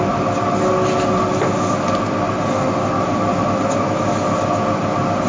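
A steady machine-like hum made of several steady tones, with faint rustles of hair being handled and a small click about one and a half seconds in.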